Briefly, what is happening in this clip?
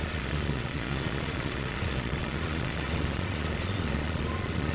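Adventure motorcycle engine running steadily at low revs on a gravel road, with wind and road noise.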